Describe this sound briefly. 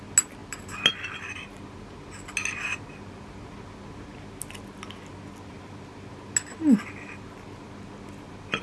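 A metal spoon clinking and scraping against a porcelain bowl a few separate times, with soft chewing sounds between.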